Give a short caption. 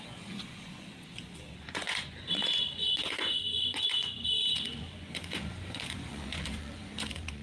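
Dry raw basmati rice grains clicking and crunching as they are handled.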